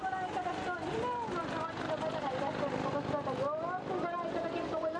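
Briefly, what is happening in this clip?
Bell AH-1S Cobra attack helicopter flying a display pass, its two-blade main rotor beating in a fast, even thud.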